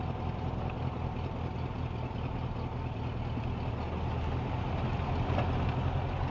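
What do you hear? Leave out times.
Volkswagen Beetle's air-cooled flat-four engine running while the car drives, heard from inside the cabin.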